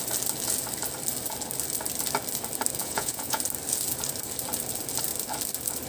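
Cooked rice sizzling in hot oil in a nonstick frying pan as it is stir-fried with a wooden spoon. Scattered light taps and scrapes of the spoon against the pan sound over a steady high sizzle.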